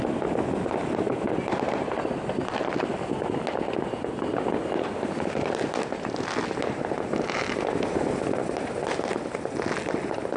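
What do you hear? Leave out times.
Fireworks and firecrackers going off all over the city at once: an almost unbroken crackle of pops and bangs.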